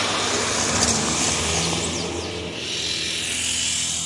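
Road traffic on a hillside street: a motor vehicle's engine hum and tyre noise over the general traffic, easing off a little after about two seconds.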